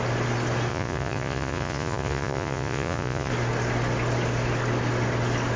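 Steady low hum with an even hiss: room background noise.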